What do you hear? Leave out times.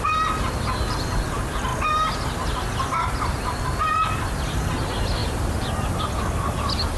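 A carrot being grated on a metal box grater.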